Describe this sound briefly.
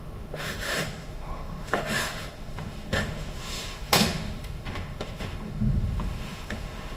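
Kitchen knife slicing squid tubes into rings on a wooden cutting board.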